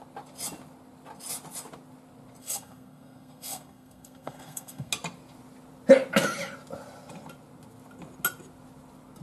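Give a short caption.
Plastic wrap rustling.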